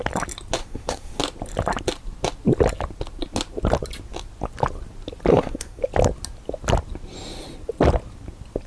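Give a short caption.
Close-miked eating sounds: repeated bites, crunching and chewing of food.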